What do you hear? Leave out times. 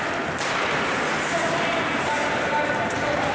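Ice hockey game in a rink: voices calling out and talking through most of it, over a steady bed of rink noise, with scattered sharp knocks of sticks and puck.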